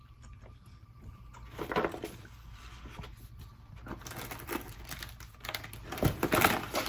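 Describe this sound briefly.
Plastic snack packaging crinkling and rustling as it is handled.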